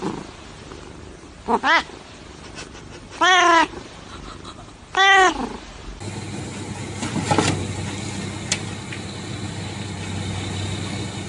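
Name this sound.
cat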